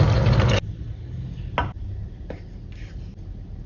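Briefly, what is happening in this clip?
A pot of kimchi and onion sizzling on a gas hob over a steady low rumble.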